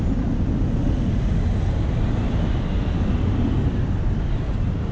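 Steady wind rumble on the microphone of a camera riding on a moving bicycle, with street traffic noise mixed in.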